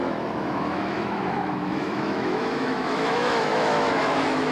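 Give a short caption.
Several stock car engines running at racing speed on a dirt oval, their pitch rising and falling as they lap.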